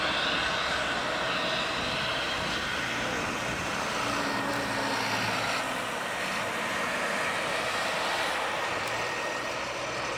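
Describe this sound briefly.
Boeing 787-9 BBJ airliner's jet engines on landing: steady jet noise on short final.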